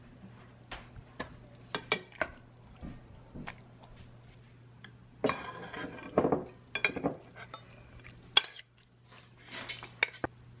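Kitchen handling sounds: scattered clinks and knocks of a utensil and dish against a glass bowl and a cast iron pan, with scraping stretches as chicken filling is scooped out of the bowl into the pan. There is a sharp knock near the three-quarter mark.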